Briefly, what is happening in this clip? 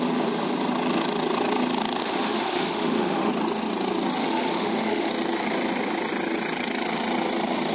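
A helicopter comes in, sets down on the helipad and keeps running on the ground, its engine and rotor making a steady, loud noise throughout.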